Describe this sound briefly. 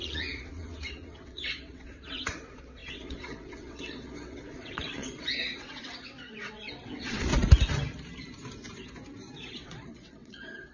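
Caged budgerigars chattering and warbling, with many quick high chirps and squawks overlapping.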